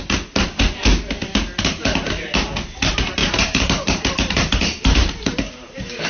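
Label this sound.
hand slaps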